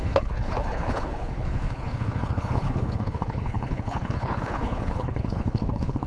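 Royal Enfield Meteor 350's single-cylinder engine pulsing steadily as the motorcycle rides over a rough, rocky dirt track, with scattered knocks and rattles from the bike over the stones.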